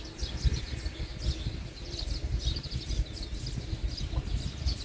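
Small birds chirping, a quick run of short high calls repeating throughout, over a low, uneven rumble.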